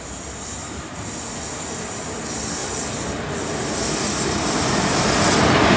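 Express train pulling into the station behind an electric locomotive, its running noise growing steadily louder as the engine draws level with the platform.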